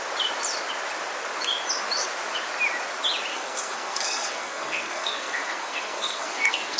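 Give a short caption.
Steady rush of a small river running fast over riffles, with many short bird chirps and calls throughout.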